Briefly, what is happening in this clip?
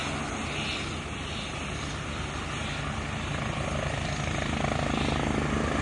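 Agusta A109E Power twin-turbine helicopter on approach and coming in to land.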